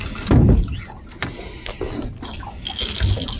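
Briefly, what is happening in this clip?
A catfish being landed and handled in a boat.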